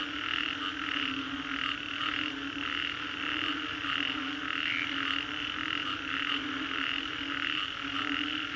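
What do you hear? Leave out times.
A dense chorus of frogs calling after a storm.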